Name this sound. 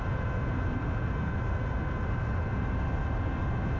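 model aircraft motor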